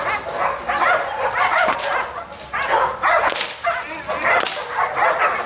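Three sharp cracks from a dog-training stick, a second or so apart, over dogs barking in the background.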